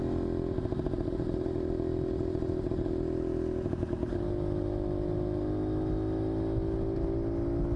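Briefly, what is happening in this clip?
Rex TT 150cc motorcycle engine running under way at a steady road speed, its pitch stepping up or down a few times as the speed changes.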